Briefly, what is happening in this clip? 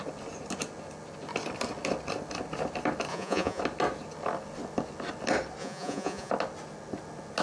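Scattered small clicks and scratches of a wire lead being handled and pushed into a screw terminal block on a circuit board.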